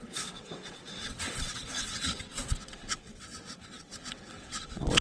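Rubbing and light scraping by hand, with scattered small clicks, as a shop towel and tools are handled around the engine. Two or three heavy thumps come near the end.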